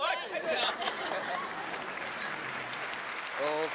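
Studio audience applauding steadily for about three seconds, with voices over the first second and a voice coming back in near the end.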